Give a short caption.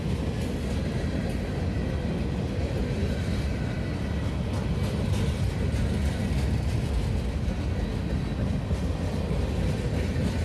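Freight cars of a mixed freight train rolling past close by: steel wheels clattering over the rail joints, with a faint wheel squeal.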